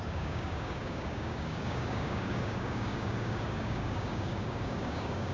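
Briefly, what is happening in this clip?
City street traffic noise: a steady low rumble of passing vehicles under a constant wash of street noise.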